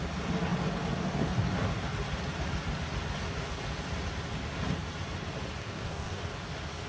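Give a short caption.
Wood crusher running steadily while chipping wooden pallets, with a continuous hiss of wood chips pouring off its discharge conveyor onto a pile.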